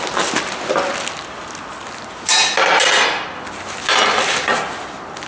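Metal L-square ruler clattering and clinking as it is handled and laid across a wooden stool seat: a quick run of sharp clanks about two and a half seconds in, then two more a little after four seconds.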